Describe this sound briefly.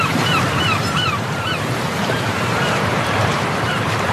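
Surf and waves washing steadily.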